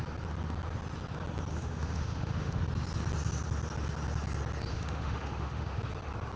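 Steady low outdoor rumble, swelling slightly midway, with faint high chirps now and then.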